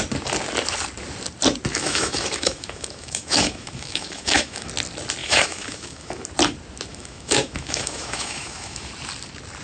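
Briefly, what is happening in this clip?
Glossy slime squeezed and kneaded by hand, giving sharp sticky clicks and pops.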